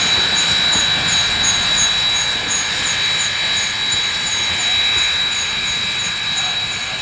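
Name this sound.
steam train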